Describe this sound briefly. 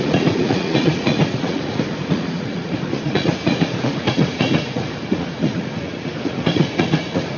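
Long electric-hauled passenger train's coaches rolling past at speed, a dense rumble of wheels on rail with rhythmic clicking as the bogies cross rail joints.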